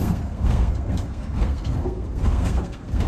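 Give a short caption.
Bus running, with a heavy low engine and road rumble and frequent irregular rattles and knocks.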